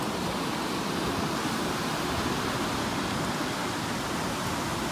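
Steady wash of surf breaking on a sandy beach, an even rushing noise with no distinct strokes.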